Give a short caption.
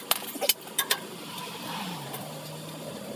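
Socket wrench ratchet clicking and metal clinks as lug nuts are worked off a tractor's rear wheel.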